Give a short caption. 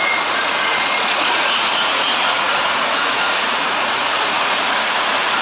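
City street traffic: cars driving past on the road, a steady wash of engine and tyre noise, with a few faint, short high tones scattered through it.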